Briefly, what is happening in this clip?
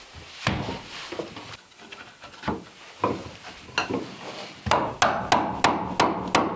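Claw hammer driving nails into the pine lid of a wooden box.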